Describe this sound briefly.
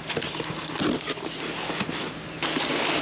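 Cardboard shipping box being opened: packing tape scraped and torn, cardboard flaps pulled back with sharp crackles.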